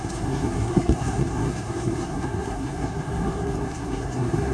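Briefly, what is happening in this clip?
A vehicle's engine idling with a steady low rumble.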